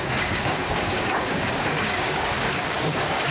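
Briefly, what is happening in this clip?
Steam locomotive and its tender rolling slowly past, the wheels clicking over the rail joints, with a steady hiss of steam.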